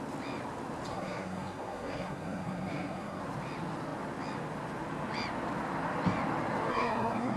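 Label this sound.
jet airliner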